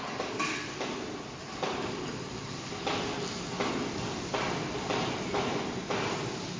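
Workshop overhead crane running with a steel beam hanging from it: a steady noise broken by irregular knocks about every half second to a second.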